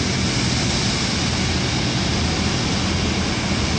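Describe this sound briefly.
Boeing 747 freighter's four turbofan engines running at taxi power as the jet rolls past: a steady rushing noise with a high hiss over a low hum.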